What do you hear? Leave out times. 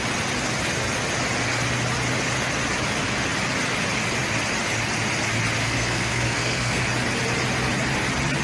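Steady rush of a heavy downpour.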